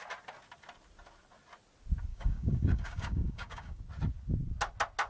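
Small metallic clicks and scrapes as a nail is worked through the lined-up holes of a steel plate and an aluminum sluice box to hinge them. From about one and a half seconds in, a loud low rumble with knocks takes over, with a few sharp clicks near the end.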